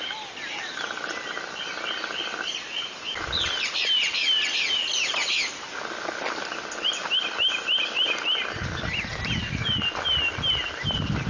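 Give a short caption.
Birds calling.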